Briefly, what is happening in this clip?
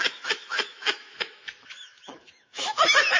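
High-pitched giggling laughter in rapid bursts, in three bouts.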